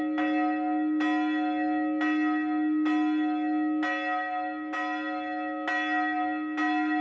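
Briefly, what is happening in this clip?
Church bells swinging in full peal (plenum), heard from inside the belfry. A few knocks come first.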